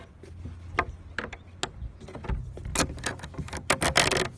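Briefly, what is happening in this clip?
Scattered clicks and knocks of objects being handled.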